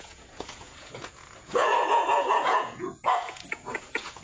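A dog barking and yelping: a loud run of barks about two seconds in, then short sharp yips.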